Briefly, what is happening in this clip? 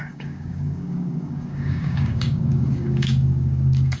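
Cordless electric screwdriver running in two short bursts, each a rising motor whine, driving screws into an RC car transmission case. Small clicks and knocks of plastic parts and screws being handled come between the bursts.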